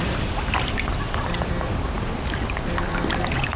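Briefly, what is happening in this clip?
Swimming-pool water lapping and gurgling just after a dive.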